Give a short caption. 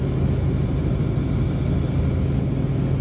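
Helicopter in flight: the steady drone of its engine and rotor, heard from inside the cabin.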